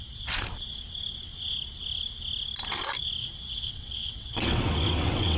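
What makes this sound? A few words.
rooster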